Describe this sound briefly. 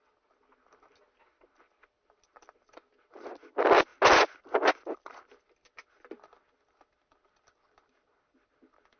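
Gloved hands working a braided steel brake line and its fittings into place on a motorcycle: scattered scraping, rustling and small clicks.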